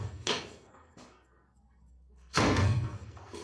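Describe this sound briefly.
Jab punches (kizami zuki) striking a wooden makiwara post.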